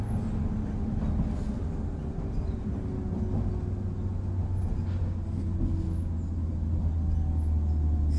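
JR 103 series electric train standing at the platform, its underfloor equipment giving a steady low hum with faint whining tones above it. A brief hiss comes near the end.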